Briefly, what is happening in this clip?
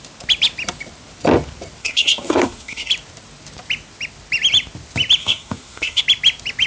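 Ducklings peeping.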